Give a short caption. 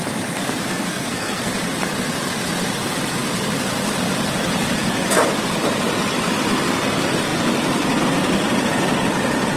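Steady rumble of idling truck engines, most likely the fire engines at the scene, growing gradually louder.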